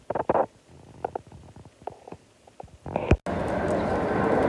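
A dog lying down, making a series of short, irregular grumbling noises. About three seconds in it cuts off suddenly to a steady street background noise.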